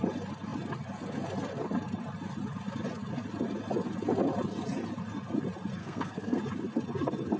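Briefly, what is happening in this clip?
Motorcycle riding along a road: its engine running under a steady, fluttering rush of wind on the microphone.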